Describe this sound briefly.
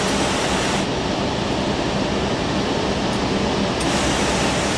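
Steady rushing aircraft noise around an Airbus A380 arriving at its gate, shifting abruptly in loudness and brightness a few times.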